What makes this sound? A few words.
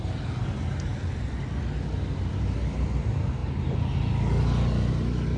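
motor scooter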